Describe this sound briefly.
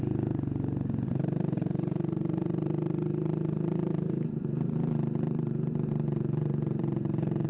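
TopTrail small motorcycle's engine running under way, heard from the handlebars.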